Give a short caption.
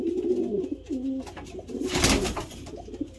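Racing pigeon cocks cooing over and over in a wooden breeding box, the low swooping coos of males claiming nest boxes.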